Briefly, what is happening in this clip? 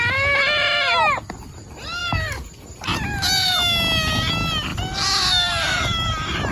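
Kittens mewing over and over as they jostle to nurse: a string of high, thin cries, some short and quick, a few long and wavering.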